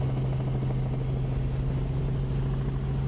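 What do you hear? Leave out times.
Helicopter engine and rotor noise heard from inside the cabin in flight: a loud, steady drone with a strong low hum.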